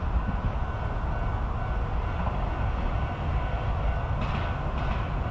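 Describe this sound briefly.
Hankai Line streetcar running past on its rails: a steady low rumble with sharp wheel clicks over the track.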